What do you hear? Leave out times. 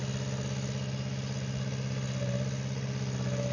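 Kubota diesel engine of a hydraulic-drive swamp buggy running steadily at idle.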